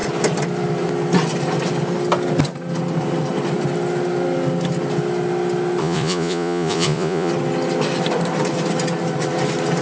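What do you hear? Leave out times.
Excavator's diesel engine running steadily.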